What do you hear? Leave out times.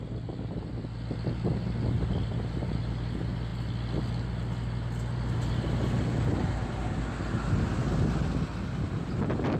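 Heavy trucks' engines and road noise from a moving vehicle following and overtaking trucks, a steady drone with wind.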